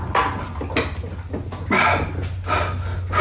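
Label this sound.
breathing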